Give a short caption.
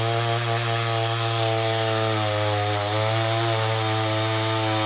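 Pioneer P41 66 cc two-stroke chainsaw, stock muffler, running at full throttle while cutting through a log, its engine pitch wavering as the chain loads in the wood.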